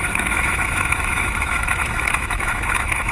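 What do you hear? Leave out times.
Single-engine light aerobatic aircraft's engine and propeller running steadily at low power through the landing roll on grass, heard from inside the cockpit.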